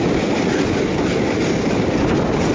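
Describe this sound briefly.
Freight train passing close by.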